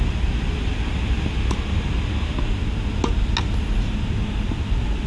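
Steady wind rumble on the microphone outdoors, with a tennis serve struck right at the start. About three seconds in come two sharp knocks a third of a second apart, typical of a tennis ball bouncing on a hard court.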